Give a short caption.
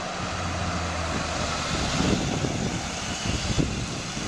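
Emergency vehicle siren wailing in slow rising-and-falling sweeps.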